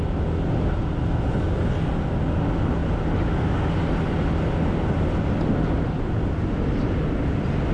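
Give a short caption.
Steady street traffic noise heard on the move.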